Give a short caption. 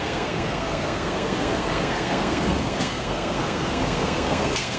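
Steady rushing noise of a running vegetable packing line, with conveyors carrying bell peppers and spray bars washing them with water. A few sharp knocks break through.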